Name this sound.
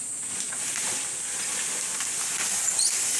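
insects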